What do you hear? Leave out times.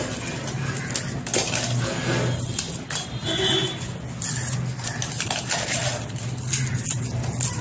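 Hands working crisp bread pieces in a steel bowl: crumbling, rustling and scattered clicks against the bowl.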